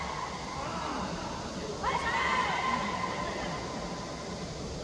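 A person's voice calling out in long, held tones, twice, over a steady background noise.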